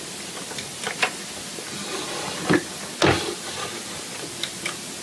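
A handful of faint, irregular clicks from Apple IIc keyboard keys and the mouse button being pressed, the loudest a little past three seconds in.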